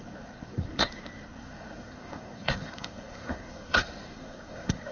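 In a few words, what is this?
tool strikes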